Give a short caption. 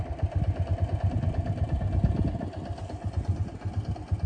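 Yamaha XT500's single-cylinder four-stroke engine idling.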